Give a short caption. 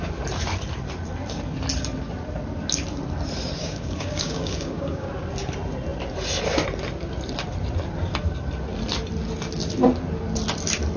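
A person eating close to the microphone, chewing with many sharp mouth clicks.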